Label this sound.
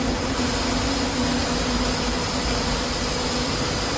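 background hum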